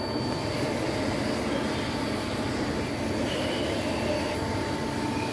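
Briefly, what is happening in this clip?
Steady industrial machinery noise with a thin, steady high whine running through it.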